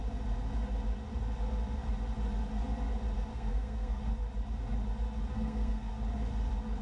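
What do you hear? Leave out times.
Towboat's engine running steadily at speed while pulling a waterskier, a constant deep drone with no change in pitch.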